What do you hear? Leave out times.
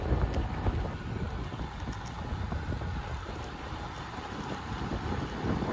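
Wind buffeting the microphone and tyre noise from a bicycle descending a paved road, a loud, steady rush that swells and eases with speed.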